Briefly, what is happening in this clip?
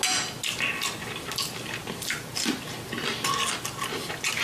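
Eating sounds: a fork clinking against a ceramic dish, and crunchy chewing of Persian cucumber. They come as a string of sharp, irregular clicks and crunches.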